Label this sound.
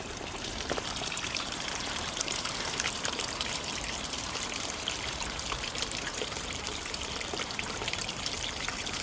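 trickling water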